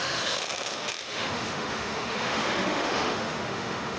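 Cordless drill/driver briefly spinning as it backs a screw out of an OSB panel, followed by two sharp clicks or knocks and then a few seconds of scraping handling noise.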